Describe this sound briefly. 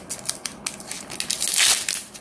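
Trading-card booster pack wrapper being torn open by hand: a run of crinkles and crackles.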